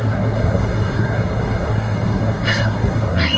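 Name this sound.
gull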